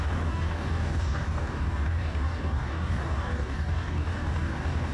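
Modified pulling truck's engine idling steadily with a deep, low sound while hooked to the pulling sled, before the pull.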